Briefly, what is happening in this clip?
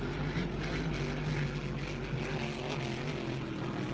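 Several Grand Prix class racing hydroplanes running flat out across the water, their engines blending into one steady, loud drone.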